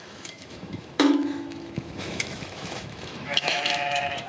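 Metal tongs clicking and a plastic bag rustling as roasted poblano chiles are dropped into it to sweat. Two long bleats from a farm animal come through: a lower one starting suddenly about a second in, and a higher one near the end.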